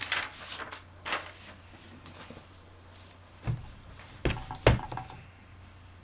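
A large book being handled on a desk as a page of the Talmud volume is turned: a scattering of short knocks and paper rustles, the loudest knock about four and a half seconds in, over a low steady hum.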